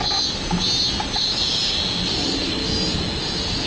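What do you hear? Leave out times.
Minmin-zemi cicada (Hyalessa maculaticollis) singing: repeated phrases of fast, high pulses, rising and falling in loudness, over a steady high buzzing hiss.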